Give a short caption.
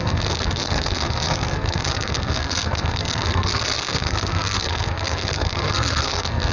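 Motorcycle engine running while riding a gravel dirt road, with steady tyre-on-gravel noise and many small rattles and clicks.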